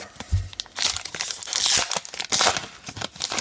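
Foil wrapper of a Topps Star Wars Evolution trading-card pack being torn open and crinkled by hand. There are several loud crinkling tears, the loudest about one and a half to two and a half seconds in.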